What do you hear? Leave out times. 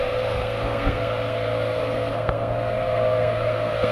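Boat engine running with a steady drone of unchanging pitch, with wind buffeting the microphone in low, irregular gusts.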